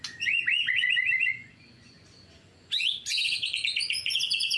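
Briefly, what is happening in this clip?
White-rumped shama (murai batu) singing.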